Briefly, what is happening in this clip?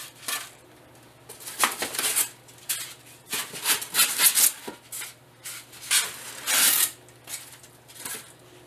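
Hands unboxing a large cardboard shipping box: packing tape being peeled, cardboard flaps scraping and packing material inside rustling and shifting, in irregular scrapes, crinkles and knocks. A faint steady low hum runs underneath.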